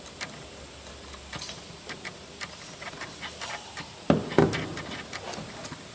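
Hand-tool work on a car's front suspension: scattered light metallic clicks and taps, then two sharp knocks about a third of a second apart, about four seconds in.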